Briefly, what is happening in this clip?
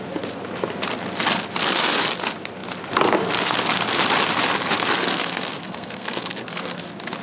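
Dense crunching and crackling of oranda, crisp puffed grain bound with syrup, being worked.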